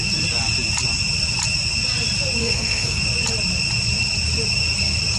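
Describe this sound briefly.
Steady, high-pitched drone of an outdoor insect chorus, unchanging throughout, over a low steady rumble. About five sharp clicks sound at irregular moments.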